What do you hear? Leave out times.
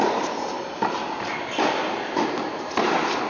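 Tennis rally.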